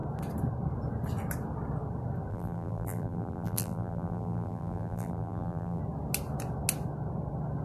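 Sharp metallic clicks and scrapes, about a dozen at irregular intervals, as a hand tool is worked against the metal inside a charcoal grill's firebox, over a steady low background rumble.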